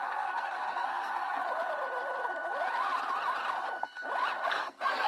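Electric motor and gearbox of a WLtoys 10428 RC truck whining as it drives over a dirt trail, the pitch wandering up and down with the throttle. The sound drops out briefly twice near the end.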